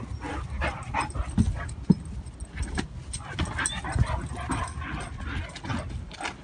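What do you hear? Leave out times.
A German shepherd puppy and another dog playing rough together, with frequent short yips and whines over the scuffle of their paws.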